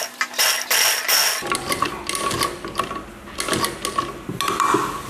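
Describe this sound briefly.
Sewing machine stitching a seam through two layers of cloth, the outer fabric and its lining.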